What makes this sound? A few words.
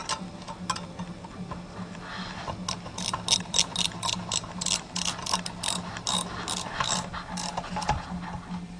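ratchet wrench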